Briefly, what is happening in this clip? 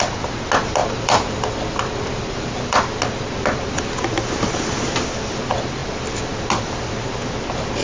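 Fingernails picking at and peeling stickers off a laptop's plastic palm rest: a scatter of sharp clicks and ticks.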